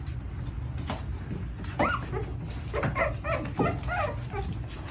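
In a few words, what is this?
puppy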